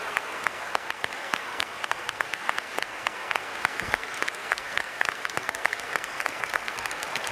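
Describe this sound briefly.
Congregation applauding at length, a steady wash of many hands with sharp individual claps close by standing out.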